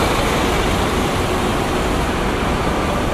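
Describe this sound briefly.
City buses' engines running as they pull away and pass close one after another, over steady traffic noise; the low engine rumble swells several times as each bus goes by.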